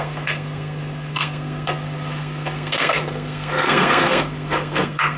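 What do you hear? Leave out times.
Metal tools and parts clinking and knocking on a metal workbench as they are handled and set down, in irregular short strikes, over a steady low hum.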